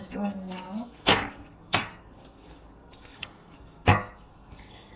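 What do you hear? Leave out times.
A tarot deck being shuffled by hand: irregular sharp taps and slaps of the cards.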